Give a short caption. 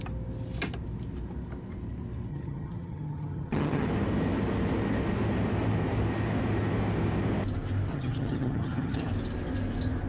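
KTX high-speed train running, heard from inside: a steady low rumble with a few light clicks.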